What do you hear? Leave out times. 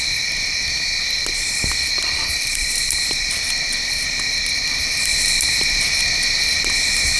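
Crickets chirping in a steady chorus, with a few sharp pops from the embers of a campfire.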